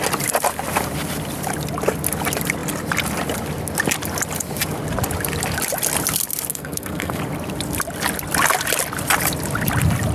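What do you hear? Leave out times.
River water lapping and trickling against the stones of a riverbank, with scattered rustles and clicks throughout.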